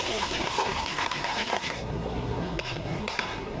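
A metal spoon scraping and stirring vegetable biryani in a steel pan, a dense rustling hiss for about two seconds. Then come a few sharp metal clinks as the spoon knocks against the pan and bowls.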